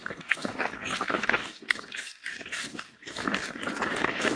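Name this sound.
paddling water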